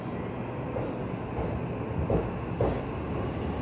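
JR East E233 series 3000 electric commuter train pulling out of a station and gathering speed, a steady rolling rumble with a couple of sharp wheel clicks over rail joints about two and a half seconds in.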